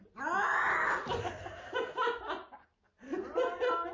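A person bursts into loud laughter that breaks into short choppy pulses, then stops. Near the end the cat's long, wavering yowl starts again: the defensive cry of a frightened cat with its back arched.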